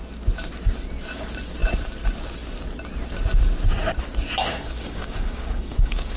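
Stirring in a mixing bowl: a utensil scraping and clinking against the bowl in irregular strokes, with a few soft knocks.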